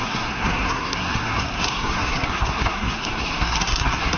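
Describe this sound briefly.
Mountain bike riding fast over a dirt forest trail: steady tyre noise and low rumble, with frequent rattles and knocks as it goes over bumps.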